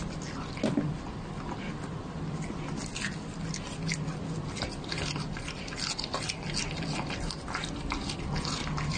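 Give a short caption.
A cat chewing and biting cooked shrimp: a run of irregular, wet crunching clicks.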